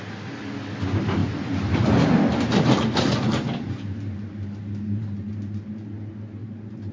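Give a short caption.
Gondola lift cabin running out of the station, heard from inside.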